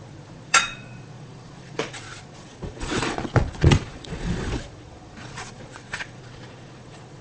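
Handling of the CRT's packaging: a sharp knock about half a second in, then rustling and scraping as foam inserts are pulled out of the box, with a louder knock near the middle.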